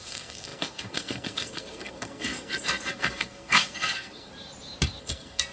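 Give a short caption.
Light clattering and clicking from materials being handled.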